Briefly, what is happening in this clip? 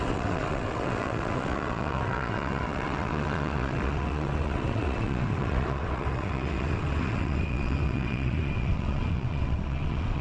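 Airbus A220 airliner's geared turbofan engines at taxi power as it rolls toward the listener: a steady jet whine and rush over a low rumble.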